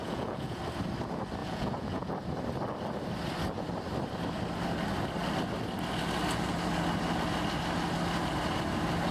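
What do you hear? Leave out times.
M62 diesel locomotive's two-stroke V12 diesel engine running steadily as the locomotive creeps up to couple to an electric train.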